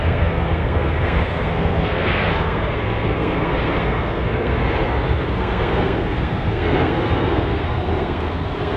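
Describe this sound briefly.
The four turbofan engines of a USAF C-17 Globemaster III running in a low pass, a steady jet noise over a deep rumble.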